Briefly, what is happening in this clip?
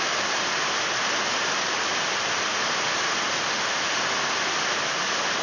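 Steady, even rushing noise that holds the same level throughout, with no motor whine or hammering from the drill in it.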